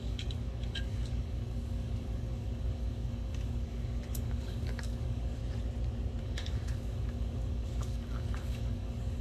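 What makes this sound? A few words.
connector handling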